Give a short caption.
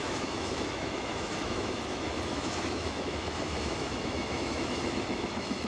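Electric locomotive and a long train of container freight wagons passing close by on the main line.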